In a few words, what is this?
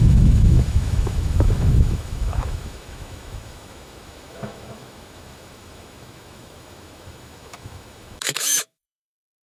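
camera shutter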